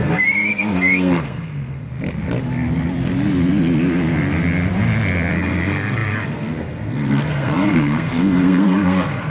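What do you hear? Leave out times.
Enduro dirt-bike engines revving hard, the pitch rising and falling again and again with the throttle as bikes pass one after another.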